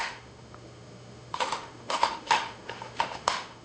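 A run of sharp plastic clicks and knocks as AA batteries are pressed into the spring contacts of a toy RC car's battery compartment and the plastic compartment cover is snapped shut.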